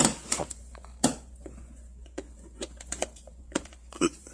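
Clicks and knocks of a power cord and its plug being handled at a power strip, coming at an uneven pace, with a few louder ones about a third of half a second in, around a second in, and near the end.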